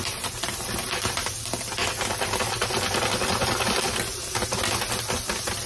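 Butter melting in hot vegetable oil in a pan on high heat, crackling and spitting with irregular sharp pops and clicks, two of them louder, about one and a half seconds in and near the end.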